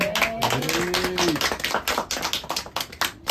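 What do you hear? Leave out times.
A small audience clapping.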